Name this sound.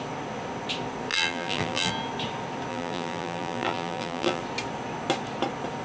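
kitchen knife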